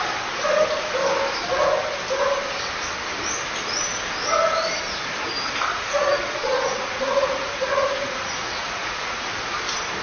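Steady, gentle rain falling, with a dog barking in runs of four or five barks, once about half a second in and again about five and a half seconds in. A few high bird chirps come in around the middle.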